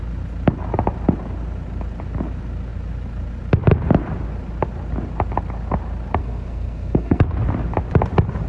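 Aerial fireworks bursting: scattered bangs and crackling pops, a cluster about three and a half seconds in, then a quick run of them over the last few seconds.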